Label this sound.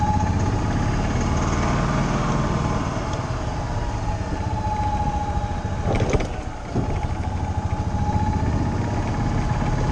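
utility vehicle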